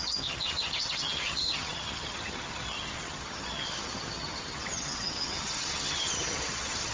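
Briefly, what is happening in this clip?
Small songbirds chirping.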